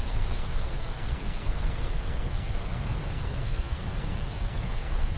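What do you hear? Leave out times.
Insects trilling, a steady high-pitched drone that does not let up, over a low rumbling noise.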